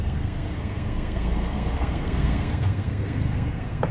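A steady low mechanical rumble in the background, with no distinct knocks or tool contact.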